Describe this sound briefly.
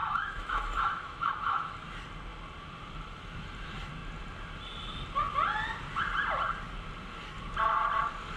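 Ambulance siren wailing, its pitch slowly rising and falling, cut across by runs of short, loud blasts and a few quick upward swoops. A low rumble of wind and engine runs underneath.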